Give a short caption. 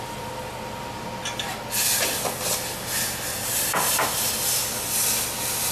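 Food sizzling in a hot frying pan.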